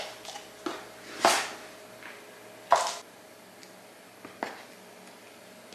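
Handling noises from potting plant cuttings: about five short rustles and knocks, the loudest about a second and a half and two and a half seconds in, over a faint steady hum.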